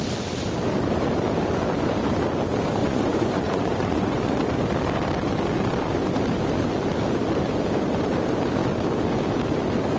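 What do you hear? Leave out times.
Motorboat running at speed on open water: a steady engine drone blended with the rush of water and wind on the microphone.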